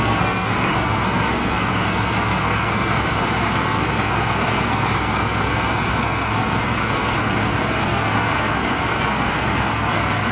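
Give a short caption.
Cummins 5.9-litre diesel engine of a Ford F800 bucket truck running steadily at a constant speed, driving the hydraulics while the aerial boom is operated.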